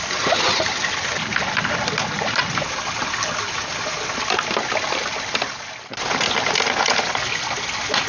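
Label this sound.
skateboard hardware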